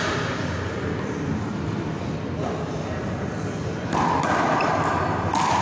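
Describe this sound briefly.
One-wall handball rally.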